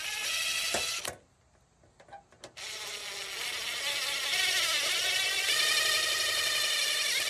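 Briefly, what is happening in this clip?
DeWalt cordless drill boring rivet holes through two overlapped copper gutter sections.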